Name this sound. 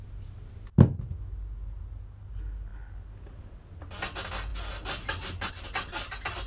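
bedding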